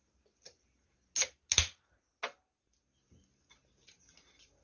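Close-miked chewing of food: faint wet mouth clicks, with three or four loud, sharp crunches between about one and a half and two and a half seconds in.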